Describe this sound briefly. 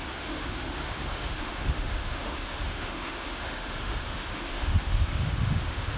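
Steady outdoor background hiss with the low rumble of distant road traffic.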